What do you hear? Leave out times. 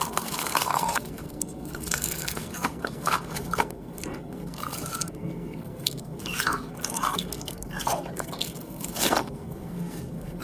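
Biting and chewing of gem-shaped crystal candy: its brittle sugar crust gives crisp crunches and crackles that come in irregular bursts, with the chewing going on between bites.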